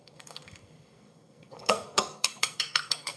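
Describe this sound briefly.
Chopsticks beating eggs in a ceramic bowl.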